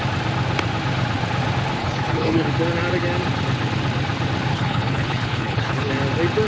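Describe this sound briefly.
Triumph Bonneville T120's parallel-twin engine running steadily, its low note holding the same pitch throughout.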